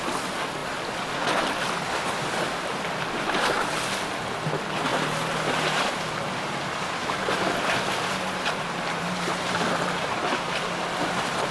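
Motor yacht running at speed through choppy water: a low, steady engine drone under the rush of water and spray, with the bow slapping through waves now and then, loudest about a second in. Wind noise on the microphone.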